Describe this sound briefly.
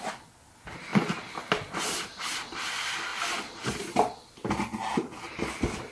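A white cardboard product box sliding out of a cardboard shipping box: cardboard rubbing and scraping in several separate strokes, with a few knocks of handling.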